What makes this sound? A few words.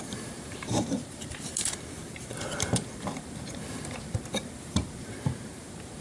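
clock parts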